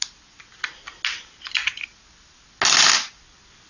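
Two batteries being pried out of a TV remote's battery compartment: a scatter of light plastic-and-metal clicks, then a louder clatter about three seconds in as the batteries come free.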